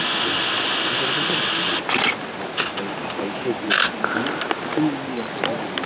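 Camera motor whirring steadily for about two seconds, then two sharp clicks a couple of seconds apart, and the whirring again near the end.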